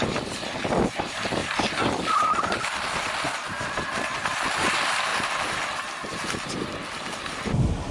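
Cyrusher Ranger fat-tyre e-bike riding through long grass on a rough field-edge track: a steady rustling swish of grass brushing the tyres and bike, broken by many small clicks and knocks from the bumpy ground.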